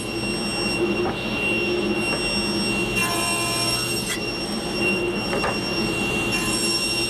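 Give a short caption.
Table saw running steadily with a high whine over a low hum.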